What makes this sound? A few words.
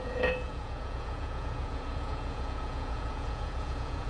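cargo strap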